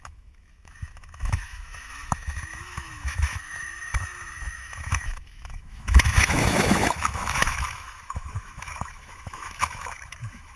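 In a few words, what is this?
zip line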